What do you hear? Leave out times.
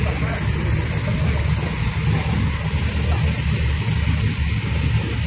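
A vehicle engine idling as a low, steady rumble.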